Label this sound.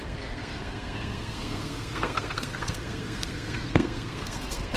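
bird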